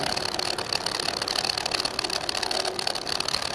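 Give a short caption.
Milling machine running with a form cutter milling gear teeth into an SKD61 steel shaft: steady machine running with the grinding chatter of the cut. The sound changes abruptly several times.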